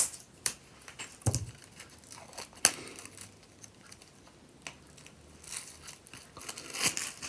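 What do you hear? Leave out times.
Plastic shrink-wrap being torn and peeled off a deck of cards.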